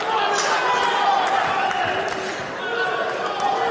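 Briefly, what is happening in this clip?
Indistinct shouting voices from the ringside crowd and corners in a large hall during a boxing bout, with sudden thuds of punches landing.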